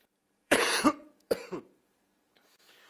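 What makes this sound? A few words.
cough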